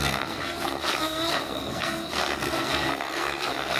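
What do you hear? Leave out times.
Radio-controlled model helicopter flying aerobatics, its rotors and motor running with a pitch that rises and falls as it manoeuvres, over a thin steady high whine.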